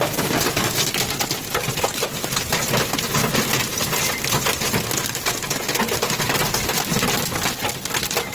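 Heavy storm rain pelting the car's roof and windows, heard from inside the car: a dense, constant clatter of sharp hits.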